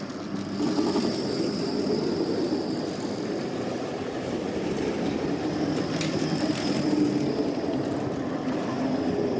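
TPG Bombardier Cityrunner (Flexity Outlook) low-floor articulated tram rolling slowly past at close range: a steady rumble of wheels on the rails with a thin high whine above it.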